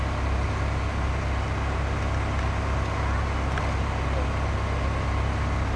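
Steady low drone of engines running.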